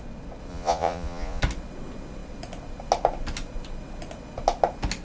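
Typing on a computer keyboard: irregular key clicks, a few at a time with short pauses between.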